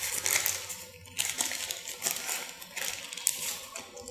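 A thin translucent wrapper crinkling and rustling on and off in the hands as a clear phone cover is pulled out of it.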